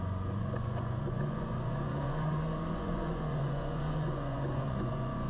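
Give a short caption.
Kawasaki Teryx KRX side-by-side's engine running under way.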